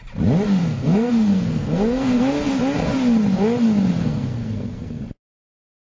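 A motor revving up and down over and over, its pitch rising and falling about twice a second over a rushing noise. It cuts off suddenly near the end.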